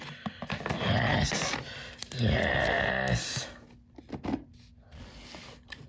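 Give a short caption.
Hands handling hard plastic toy track pieces and peeling a sticker from its backing: scattered clicks and light rustles.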